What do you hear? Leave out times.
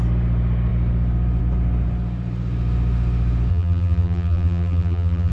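Narrowboat's diesel engine running steadily as the boat cruises along the canal.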